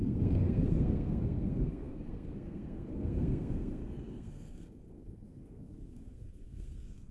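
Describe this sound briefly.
Wind buffeting an action camera's microphone in paraglider flight.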